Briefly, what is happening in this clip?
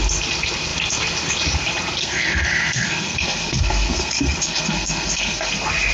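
Hot oil faintly crackling and popping as a ney pathiri deep-fries in a steel pan, with many small irregular ticks.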